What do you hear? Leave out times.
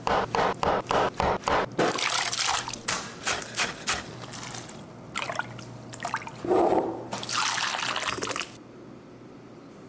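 Knife chopping on a wooden cutting board, about nine quick, even strokes. Later comes a longer, louder splash of liquid being poured and stirred in a pot.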